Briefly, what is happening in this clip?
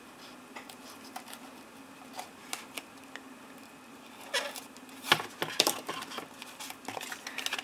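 Paper, ribbon and adhesive tape being handled on a cutting mat.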